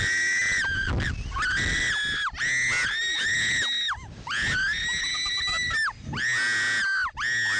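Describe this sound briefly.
Two children screaming on a Slingshot reverse-bungee ride as it launches them upward.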